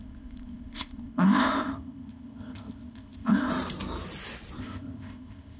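Two short breathy sounds from a person, like quick exhales or stifled laughs, one about one and a half seconds in and a weaker one about three and a half seconds in, each fading within half a second.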